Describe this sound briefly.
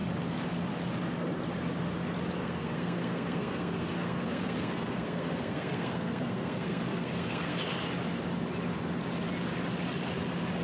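Small lake waves lapping at a stony shore, with wind on the microphone and a steady low hum running underneath.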